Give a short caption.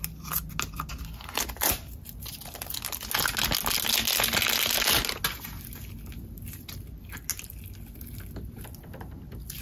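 Clear-base Bingsu slimes and a whipped cloud-cream slime being stretched and squished by hand, making sticky crackles and clicks as the slime pulls apart and the beads shift.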